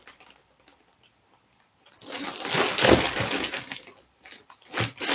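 Clear plastic bag crinkling as the jersey sealed inside it is handled, starting about one and a half seconds in and lasting a couple of seconds, with a few fainter rustles near the end.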